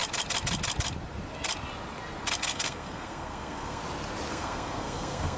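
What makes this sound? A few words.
camera shutter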